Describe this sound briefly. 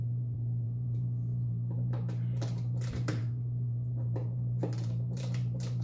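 Hand screwdriver turning and tightening a screw in a Onewheel Pint's rail to fasten a Float Plate Solo.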